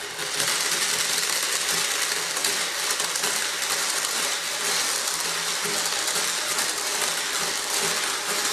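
A long string of beads sliding across a tabletop and pouring down off the edge under its own weight, a continuous dense rattling clatter.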